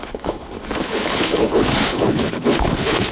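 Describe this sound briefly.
Rustling and scraping of a folded camp stool in a black fabric bag being pulled out from under a car seat, with a few light knocks and clicks.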